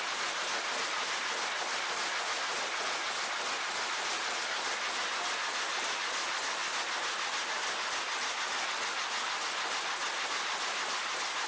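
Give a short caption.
Sawmill log frame saw running, a loud, steady, fast mechanical clatter of the reciprocating saw frame and feed rollers as a log is fed through.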